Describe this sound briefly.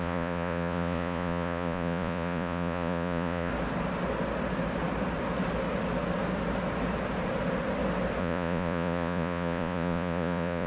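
Sapporo Municipal Subway Tozai Line 8000 series rubber-tyred train running between stations, heard from inside the car: a steady running rumble.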